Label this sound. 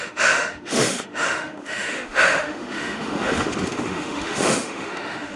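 breathing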